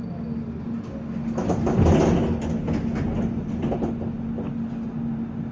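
Tram (streetcar) with a steady electric hum. A louder rushing noise swells about one and a half seconds in, followed by several clicks and knocks.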